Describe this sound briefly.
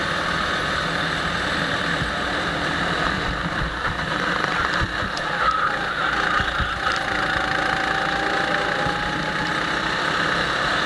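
Go-kart engine running at racing speed, heard from the driver's seat, its pitch rising and falling slightly through the corners, with the noise of wind and the kart's chassis underneath.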